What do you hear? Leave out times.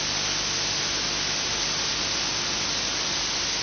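Steady hiss of recording noise with a faint low hum underneath. No other sound stands out.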